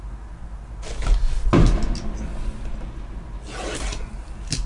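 Cardboard Topps Finest hobby box being opened and handled: a few short scrapes and rustles of the card-stock lid and flaps, the loudest about two seconds in, and a sharp click near the end.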